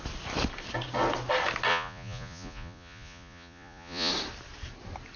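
Handling noise of a rifle being turned over in the hands: scattered light clicks and knocks of the gun and its sling hardware, with brief rustles of the sling and clothing, one near the end.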